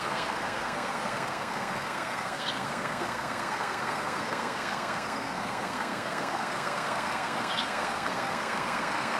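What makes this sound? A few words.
stream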